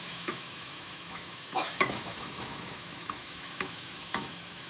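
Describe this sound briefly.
Minced onion, garlic and ginger sizzling in hot oil in an aluminium pot, stirred with a wooden spoon that now and then knocks and scrapes against the pot.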